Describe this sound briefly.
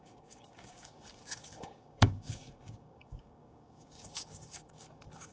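Baseball trading cards flicked one after another as a stack is thumbed through by hand, a steady run of light ticks.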